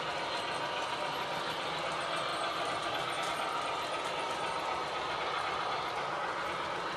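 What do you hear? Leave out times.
O scale model freight trains running past on the layout's track.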